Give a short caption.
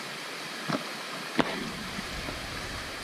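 Steady rush of a creek running over stones, broken several times by rocks being lifted out of a dig hole and tossed onto the stony bank.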